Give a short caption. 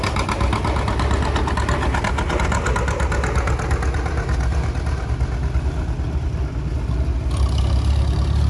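Several antique farm tractor engines running at low speed as they drive past in a line, a steady low drone.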